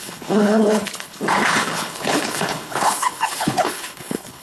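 Pembroke Welsh corgi whining in play, a short pitched whine followed by a few higher wavering whimpers, mixed with quick scuffles and knocks of the chase on a tile floor.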